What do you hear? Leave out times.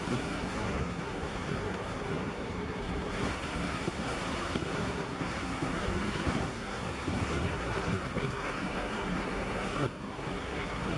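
Wind buffeting the microphone over choppy sea water washing against breakwater rocks: a steady rushing noise.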